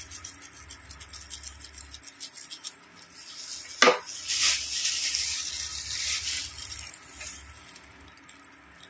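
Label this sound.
plastic gloves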